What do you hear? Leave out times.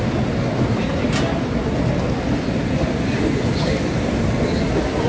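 Underground train station ambience: a steady low rumble with faint distant voices.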